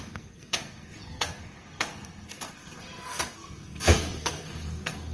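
Machete chopping at coconut palm fronds: a run of sharp chops about every half second, with one heavier blow and a low thud about three and a half seconds in.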